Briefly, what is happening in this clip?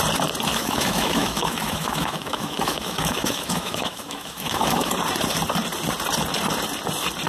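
Footsteps on loose stones and dirt, with mountain bikes rattling and knocking over rocks as they are pushed up a steep trail.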